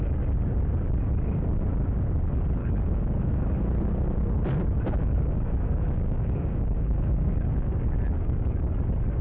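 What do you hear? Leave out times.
Loud, steady low rumble of vehicle engines idling in stopped traffic.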